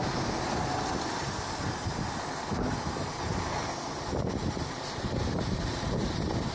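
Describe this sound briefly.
Dump-trailer truck's engine running at raised revs to work the hydraulic hoist as the bed tips.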